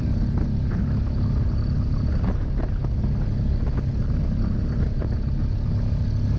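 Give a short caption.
ATV engine running steadily under way on a trail, with a few sharp knocks along the way.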